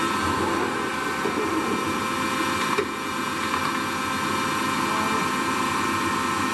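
Toolmex TUR 560 M engine lathe running, its headstock gear drive giving a steady whine with several steady tones. A single clunk about three seconds in as a headstock lever is shifted, with a brief dip in the running sound.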